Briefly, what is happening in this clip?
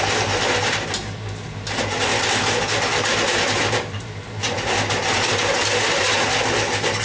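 Long wooden chopsticks rapidly scraping and clattering against a nonstick frying pan as soft egg is stirred and the pan is jiggled, a fast continuous rattle.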